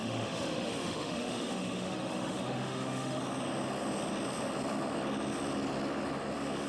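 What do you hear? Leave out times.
Fuji T-5 trainer's Allison 250 turboprop running steadily at ground idle: a propeller drone with a thin high turbine whine over it.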